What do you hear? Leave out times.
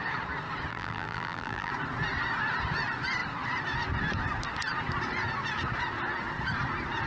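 A huge flock of geese calling all together, a dense continuous clamour of overlapping honks.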